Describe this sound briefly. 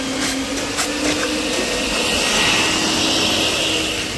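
Depureco industrial wet vacuum's motor running steadily with a whine, sucking up water while its built-in pump discharges it through the hose.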